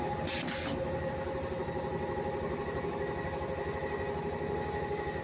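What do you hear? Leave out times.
Dog meat-strip forming and extrusion line running.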